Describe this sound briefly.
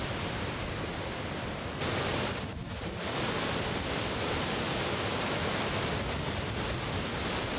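Hurricane-force wind and heavy driving rain.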